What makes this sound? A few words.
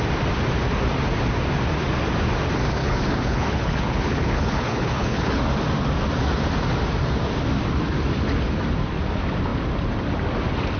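stream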